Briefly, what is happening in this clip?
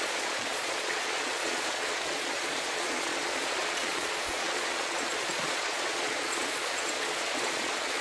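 Shallow, rocky river flowing: a steady rush of running water over stones.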